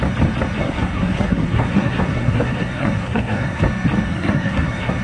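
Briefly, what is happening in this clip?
MendelMax 2 RepRap 3D printer running a print at 60–90 mm/s: the stepper motors and moving carriage make a steady, busy whirring and buzzing.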